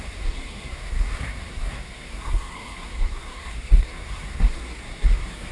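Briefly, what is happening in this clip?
Footsteps of a body-worn camera's wearer walking over granite boulders.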